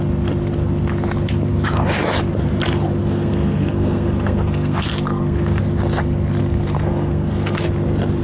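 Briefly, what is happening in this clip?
Close-miked chewing and wet mouth sounds of a person eating biryani rice and curry by hand.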